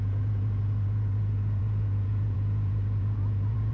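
Side-by-side utility vehicle's engine running steadily as it drives along, a constant low hum.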